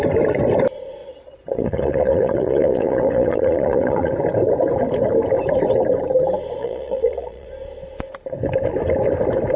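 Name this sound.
regulator bubbles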